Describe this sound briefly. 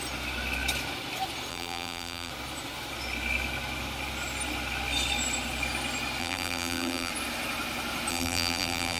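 Heavy diesel construction machinery running steadily, a bulldozer or dump truck engine, with occasional short clanks.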